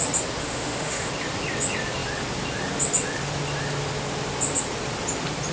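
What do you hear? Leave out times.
Outdoor birds calling around a backyard feeder.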